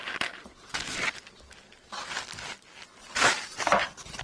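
Hands working pelmeni dough on a floured cloth-covered table, rolling and pinching off pieces: soft scuffing rustles in a handful of short bursts, the loudest two near the end.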